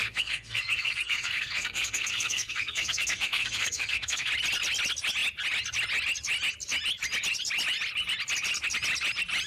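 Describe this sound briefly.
Yellow-vented bulbul calls: a loud, unbroken stream of fast, overlapping chattering notes, a lure recording for trapping the species.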